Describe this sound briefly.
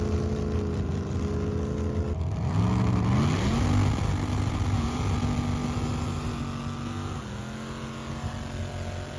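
AMC Gremlin burnout car's engine rumbling at low revs.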